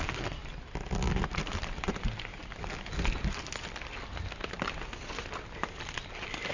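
Footsteps crunching and rustling through dry leaf litter and undergrowth, a string of irregular faint crackles and crinkles.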